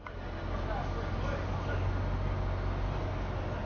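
Heavy diesel road-paving machinery running steadily with a low drone, with faint voices of workers in the background.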